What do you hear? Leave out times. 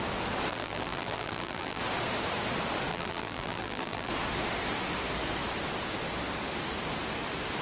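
Steady rush of water from the Chegem waterfalls pouring down the cliff into the fast river below.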